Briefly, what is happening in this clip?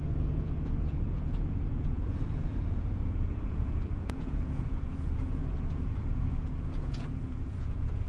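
Fendt tractor's diesel engine running steadily, with a few brief sharp knocks.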